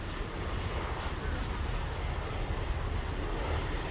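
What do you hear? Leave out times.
Boeing 737-800 airliner on final approach, its CFM56 turbofan engines giving a steady jet rumble.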